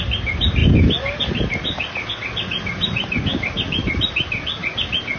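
A bird chirping rapidly and without pause, about six short chirps a second that alternate between a higher and a lower note. Beneath it runs a low rumble that swells briefly about half a second in.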